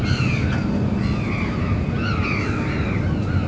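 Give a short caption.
Many crows cawing without pause, their calls overlapping, over a low steady hum of the city.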